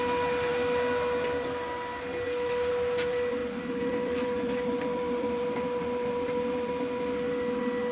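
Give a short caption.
Home UPS inverter running with a steady high electrical hum.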